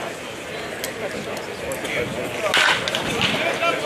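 A pitched baseball smacking into the catcher's mitt once, about three seconds in, sharp and loud, with background talk throughout.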